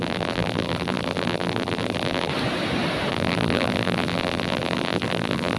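Ocean surf breaking and washing up onto a wide sandy beach: a steady rushing noise with no single crash standing out.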